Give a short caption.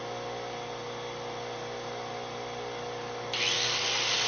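Steady electrical hum of many appliances running off one power strip, the microwave among them.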